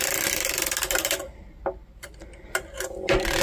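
Erlbacher Gearhart Speedster circular sock knitting machine being hand-cranked while decreasing a sock toe: rapid fine clicking from the cylinder needles. There are two runs of clicking, each about a second and a half long, with a pause of about two seconds between them.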